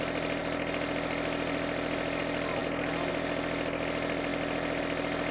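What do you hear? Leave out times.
John Deere 1025R compact tractor's three-cylinder diesel engine running steadily.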